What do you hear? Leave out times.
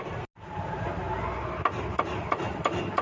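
Cleaver chopping grilled meat on a wooden chopping block.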